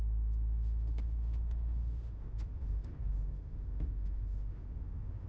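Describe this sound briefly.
A heavy truck's engine and tyre noise heard inside the cab while driving.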